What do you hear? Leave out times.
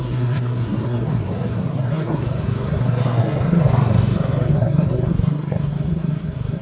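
A motor vehicle engine running steadily nearby, a loud low hum that holds throughout, with several short high chirps over it.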